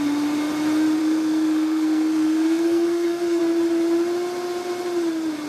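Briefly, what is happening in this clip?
Vitamix E310 blender motor running at high speed, blending a green juice of water, leafy greens, apples, cucumbers and ice.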